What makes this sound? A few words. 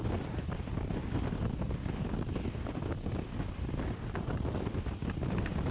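wind noise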